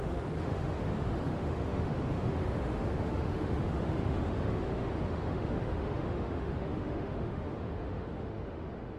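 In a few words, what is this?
rushing noise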